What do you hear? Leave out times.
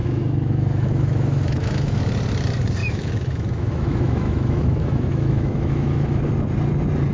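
ATV engine running steadily while riding along a dirt trail, a loud low drone that holds almost level throughout.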